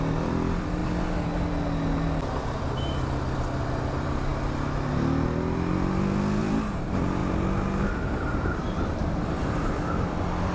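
TVS Apache RTR 310's 312 cc single-cylinder engine pulling under way, holding a steady note, then climbing in pitch as it accelerates about four and a half seconds in and dropping at an upshift about six and a half seconds in before settling again.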